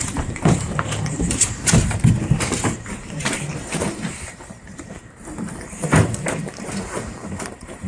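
Pug puppies moving about in a towel-lined plastic paddling pool: irregular scuffles, taps and small knocks, with a sharp knock right at the start.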